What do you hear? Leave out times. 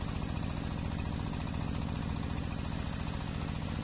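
Homemade circular sawmill bench running steadily as teak boards are fed through its large blade, a constant low hum under the hiss of the blade cutting wood.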